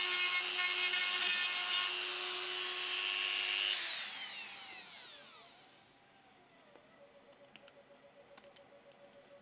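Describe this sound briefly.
Handheld rotary tool drilling a burr hole into a 3D-printed plastic skull model.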